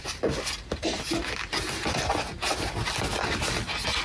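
Cardboard packaging being handled: fingers scraping and tapping at a box insert, giving a scatter of small clicks and faint rustles.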